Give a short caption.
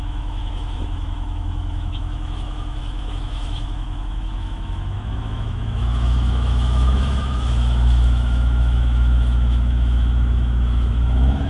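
An engine runs steadily.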